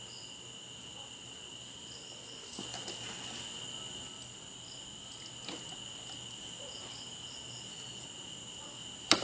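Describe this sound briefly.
Scattered clicks and taps of small tools and parts being handled on a workbench while a broken wire in the subwoofer is reconnected.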